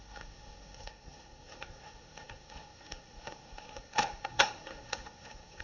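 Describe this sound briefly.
Hand screwdriver backing small screws out of a metal MOSFET mounting: a run of faint, irregular clicks and ticks.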